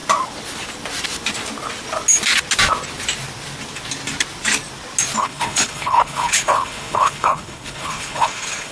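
Metal clicks and knocks of parts and tools being handled while a newly made holder is fitted to the engine for its stand, with a cluster of sharper clanks about two seconds in and short squeaks through the second half.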